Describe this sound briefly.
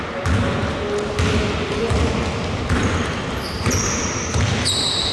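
Basketball being dribbled on a wooden gym floor.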